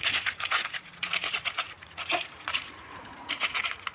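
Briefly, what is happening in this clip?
Muscovy ducks pecking corn kernels from a plastic bowl: a rapid, irregular clicking and rattling of bills on grain and plastic.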